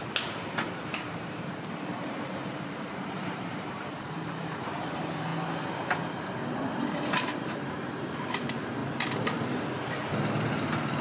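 Steady street traffic noise with sharp clinks of cooking utensils at a street-food stall, a handful of times.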